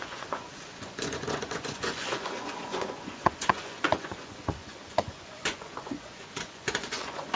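Whittling knife paring thin slivers from a wet wooden blank: faint, irregular scraping cuts and sharp clicks, most continuous about one and a half seconds in.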